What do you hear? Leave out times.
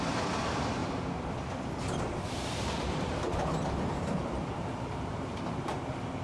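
Warsaw metro train running through the tunnel, heard from inside the carriage.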